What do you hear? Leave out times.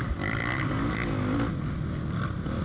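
Dirt bike engine running hard under a rider, its pitch rising and falling continually as the throttle is opened and shut over rough trail.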